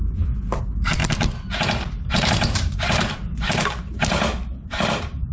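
Pellet-firing toy assault rifle, most likely an airsoft gun, shooting about seven short full-auto bursts of rapid clicks over roughly four seconds, starting about half a second in. It is aimed at two flashlights lying on paving.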